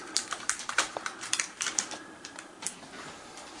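Packaging being handled close by: a quick, irregular run of light clicks and crinkles that thins out near the end.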